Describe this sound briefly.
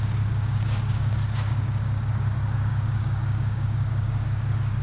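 Cummins inline-six turbodiesel pickup engine running steadily.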